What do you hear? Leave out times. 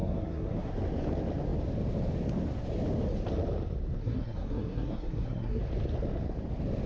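Airflow of a hang glider in flight rushing over the glider-mounted camera's microphone: a loud, steady, low wind rumble.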